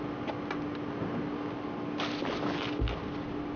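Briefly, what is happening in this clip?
A steady low hum with a few faint clicks.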